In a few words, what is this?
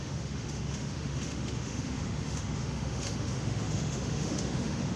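background noise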